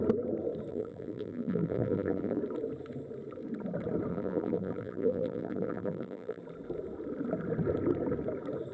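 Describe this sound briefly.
Scuba diver breathing through a regulator underwater.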